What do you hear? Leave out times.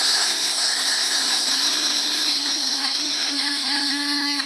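Router spindle of a gantry CNC mill running at high speed with its bit in a metal workpiece: a steady, loud, high-pitched whine.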